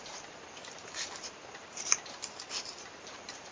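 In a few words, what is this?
sandpaper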